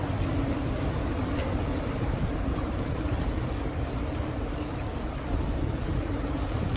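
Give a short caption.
A siren wailing.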